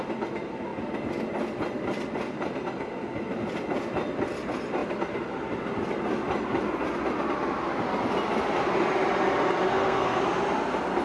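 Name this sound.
passenger train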